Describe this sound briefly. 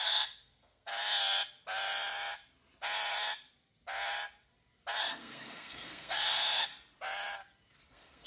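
Black-capped lory screeching.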